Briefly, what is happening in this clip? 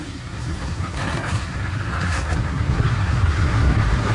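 Small car heard from inside the cabin while driving.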